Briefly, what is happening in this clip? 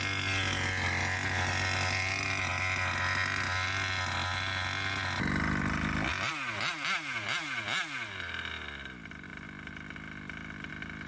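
Taylor 35cc two-stroke engine with an Olimat tuned pipe, in a KM Baja 5T RC buggy. It blips in short rising-and-falling revs.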